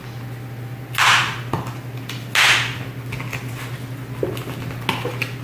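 Packaging of a set of felt-tip markers being opened by hand: two sharp snaps about a second and a half apart, then a few faint clicks.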